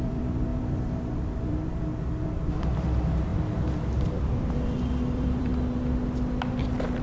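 Low, steady rumbling drone with a sustained hum, a dark ambient horror score, with a sharp click or two near the end.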